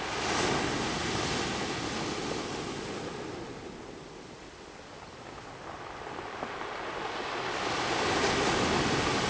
北濱公園, Hualien City - sound of the waves
sound of the waves
Zoom H2n MS+XY +Sptial Audio
Hualian City, 花蓮北濱外環道, 14 December 2016, 16:16